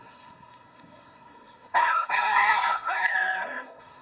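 Rooster crowing once, about halfway through. The crow lasts nearly two seconds, with a brief break in the middle, and falls in pitch at the end.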